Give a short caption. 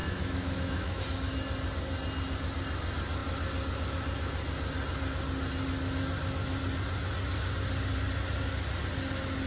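Amtrak passenger train of Amfleet coaches pulling out and gathering speed past the platform.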